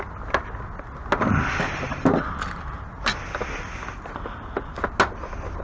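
Sharp clicks and light knocks of small screws and hardware being handled and tried in a fitting, with a short rustling scrape about a second in and another about three seconds in.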